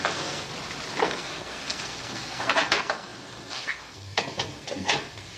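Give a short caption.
Scattered knocks and clatters, five or six of them, over a rustling background.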